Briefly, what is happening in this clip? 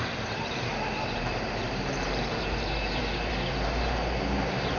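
Footsteps on soft garden soil fading as the walker moves away.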